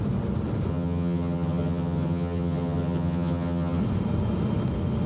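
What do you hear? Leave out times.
Cabin noise inside an Embraer 175 on its landing approach: the steady roar of its GE CF34 turbofan engines and the airflow.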